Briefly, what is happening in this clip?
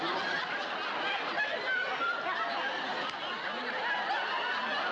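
Sitcom audience laughter.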